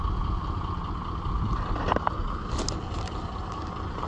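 Pickup truck running at low speed as it tows a jon boat on a trailer, a steady low rumble with a few light clicks about two to three seconds in.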